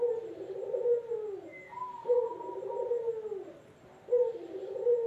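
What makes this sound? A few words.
dove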